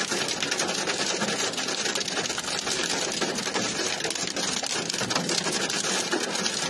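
Hail falling on asphalt: a dense, steady rattle of many small ice pellets striking the pavement.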